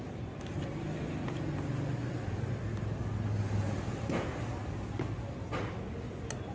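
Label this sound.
vehicle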